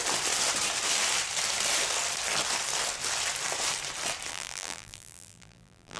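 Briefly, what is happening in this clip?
Aluminium foil crinkling and crackling as hands fold it around a bundle of greens.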